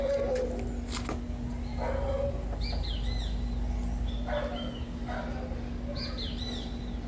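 Birds chirping in short, repeated calls every couple of seconds over a steady low hum, with a single sharp click about a second in.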